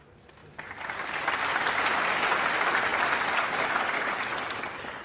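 Snooker audience applauding, starting about half a second in and dying away near the end, for a shot that left the cue ball tight against the pack of reds. A couple of faint clicks come just before the applause.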